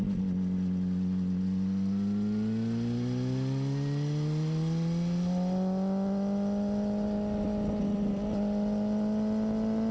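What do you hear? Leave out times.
BMW S1000R's inline-four engine, heard from on the bike as it is ridden.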